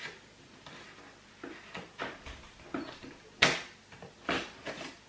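Scissors cutting the packing tape on a large cardboard delivery box and the box flaps being worked open: a series of short scrapes and rustles of cardboard, the sharpest about three and a half seconds in.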